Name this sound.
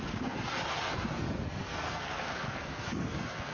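motor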